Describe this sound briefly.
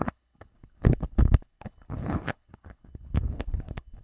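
Small plastic syringes scratching and tapping on a recorder's foam microphone windscreens, very close to the microphones. It is a dense, irregular crackly scratching full of sharp clicks, pausing briefly now and then.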